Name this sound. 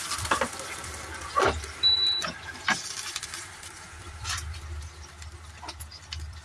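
frying pan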